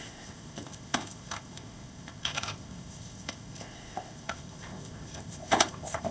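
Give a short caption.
Irregular small metal clicks and clinks of a screwdriver and loose screws being worked around the distributor of a 1941 Harley-Davidson Knucklehead engine.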